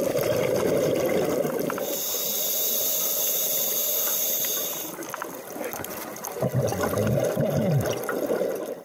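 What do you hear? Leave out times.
Scuba diver breathing through a regulator underwater.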